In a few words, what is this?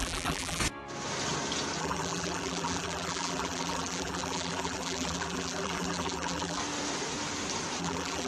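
floodwater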